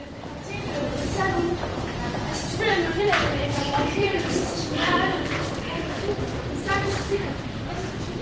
Entering metro startion St. Paul, Paris (A bit windy at the end). Binaural recording.